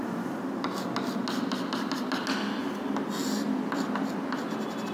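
Chalk on a blackboard as a diagram is drawn: a run of short sharp taps and clicks, with a longer scratchy stroke about three and a half seconds in.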